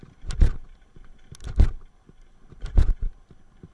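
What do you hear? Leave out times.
Wheeled dryland rig running fast along a dirt track behind two sled dogs, a steady rolling rumble.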